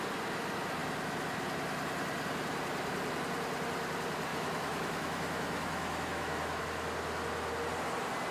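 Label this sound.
generator engine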